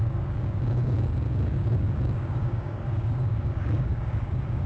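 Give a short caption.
Steady low rumble of wind buffeting an outdoor webcam's microphone, swelling and easing slightly with the gusts.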